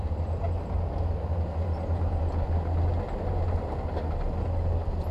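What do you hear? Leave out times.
Heavy diesel earthmoving machinery running steadily: a continuous low engine drone with a rough mid-range noise and no clear changes in speed.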